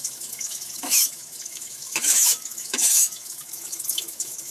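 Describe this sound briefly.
Kitchen tap running into a sink.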